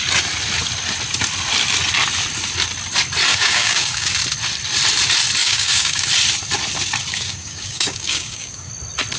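Dry banana leaves rustling and crackling as they are pulled and torn away from around a banana bunch, loudest from about one and a half to six and a half seconds in, followed by two sharp snaps near the end. A steady high-pitched insect drone sounds underneath.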